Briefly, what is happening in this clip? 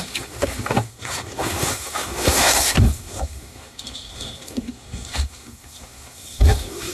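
A cardboard helmet box being opened and unpacked by hand: packaging rustling, with several sharp thumps as the box and its contents are moved and set down on the desk.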